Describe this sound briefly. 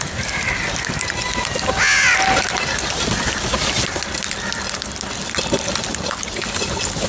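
House crows cawing now and then.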